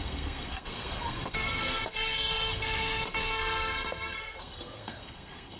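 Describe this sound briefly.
Cleaver chopping a goat leg, about nine sharp strokes at uneven intervals.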